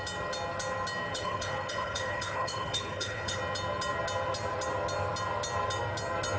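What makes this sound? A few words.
crossing bell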